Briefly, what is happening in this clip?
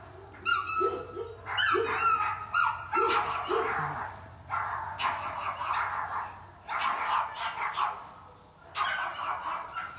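Dogs barking and yelping over and over.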